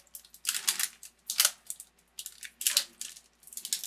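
A plastic snack bag being torn open and crinkled by hand: a series of short, irregular crackling rustles.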